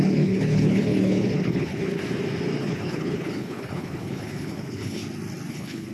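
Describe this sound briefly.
Street traffic.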